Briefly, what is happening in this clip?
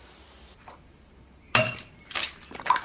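Glass and crockery being handled on a kitchen table.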